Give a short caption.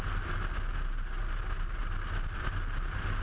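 Audi A3 driving along at a steady speed: constant low wind rumble and tyre noise on asphalt, picked up by a camera mounted on the outside of the car beside the front wheel.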